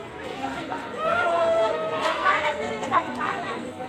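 Young people's voices chattering, with one voice drawn out in a long call from about a second in.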